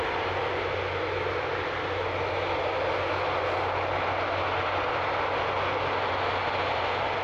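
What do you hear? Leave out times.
Eurofighter Typhoon jet engines running at taxi power, a steady jet roar with a whine.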